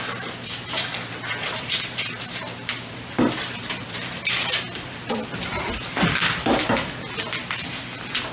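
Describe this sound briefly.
Dry corn husk crinkling and crackling in the hands as it is folded and wrapped around a roll of dough, in irregular rustles with a few sharper crackles, over a faint steady hum.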